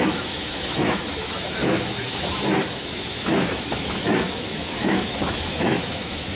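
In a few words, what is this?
steam locomotive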